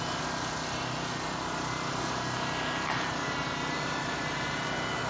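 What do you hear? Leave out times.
An engine running with a steady drone throughout.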